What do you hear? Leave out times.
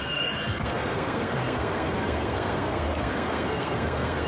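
Outdoor forest sound.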